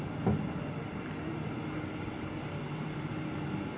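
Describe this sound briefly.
Steady rumble of city rail and road traffic with a low engine hum under it, as a double-deck regional train runs along the viaduct.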